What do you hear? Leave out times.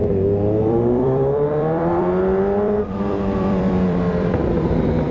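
Kawasaki Ninja 1000 motorcycle's inline-four engine accelerating under way.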